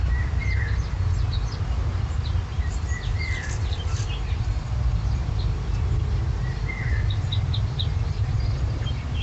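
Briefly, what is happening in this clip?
Outdoor birdsong.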